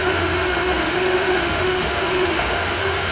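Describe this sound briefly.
Tilt-head stand mixer switching on and running steadily, its paddle beating egg into a rubbed-in butter and flour crumb.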